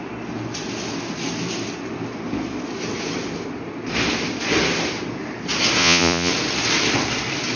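Thin plastic carrier bag and plastic-wrapped cracker packets crinkling and rustling as they are handled, in several bursts, loudest about five and a half seconds in.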